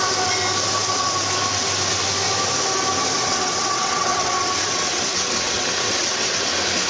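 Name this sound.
freight train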